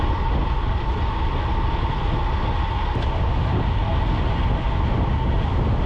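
Wind rushing over a bicycle-mounted action camera's microphone, mixed with tyre and road noise from a road bike rolling along at speed. The sound drops out for a split second just after the start, then carries on steadily.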